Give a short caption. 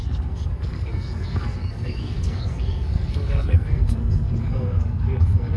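Road and engine noise heard inside a moving car's cabin: a steady low rumble.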